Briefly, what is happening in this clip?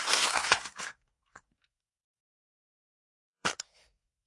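Small plastic beads clattering and clinking as a metal melon-baller scoop is stirred and scooped through them in a plastic tray.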